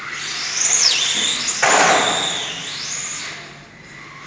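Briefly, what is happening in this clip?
Electric radio-controlled model car's motor whining, its pitch sweeping up and down as it speeds up and slows around the track.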